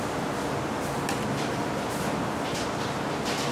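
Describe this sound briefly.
About five sharp light clicks and taps of cake-decorating tools being handled.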